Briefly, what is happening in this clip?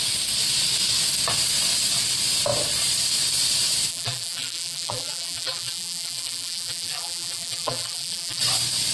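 Enoki mushrooms and garlic sizzling steadily in hot oil in a non-stick wok, stir-fried with a plastic spatula that scrapes and taps against the pan at irregular moments.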